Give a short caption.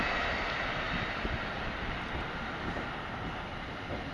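Passenger train passing the platform at speed.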